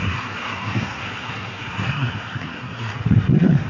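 Wind buffeting the microphone in uneven gusts, a low rumble over a faint steady hiss, with the strongest gust near the end.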